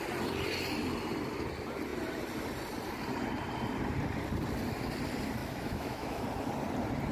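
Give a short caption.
Road traffic going by on a wet street: cars and buses passing, their tyres hissing on the wet asphalt, swelling as each vehicle goes past, with some wind on the microphone.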